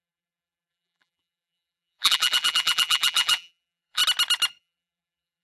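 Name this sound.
woodpecker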